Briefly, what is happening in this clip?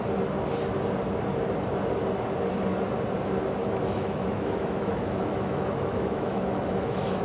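A steady machine hum holding several even tones, like a motor running.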